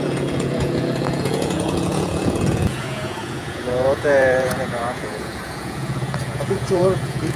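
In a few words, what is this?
traffic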